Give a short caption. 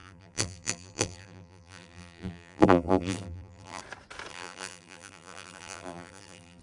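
Hammer driving Hall clips into the brick mortar joints to hold lead step flashing.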